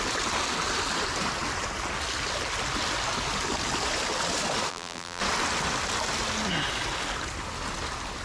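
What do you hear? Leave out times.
Sea waves washing and breaking against shoreline rocks, a steady wash that swells louder several times as bigger waves come in.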